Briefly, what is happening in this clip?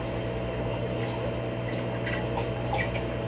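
Two people drinking water from glass tumblers: faint sips and swallows with small scattered ticks, over a steady low hum in the room.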